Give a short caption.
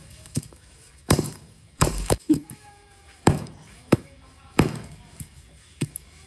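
Knife chopping food.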